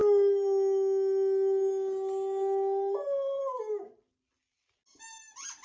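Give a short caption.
Dog howling.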